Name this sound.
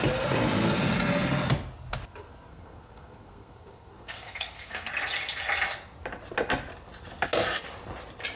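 water tap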